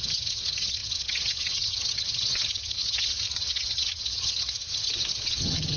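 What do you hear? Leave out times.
Heavy rain pouring and splattering in a severe thunderstorm, a steady dense hiss full of drop clicks.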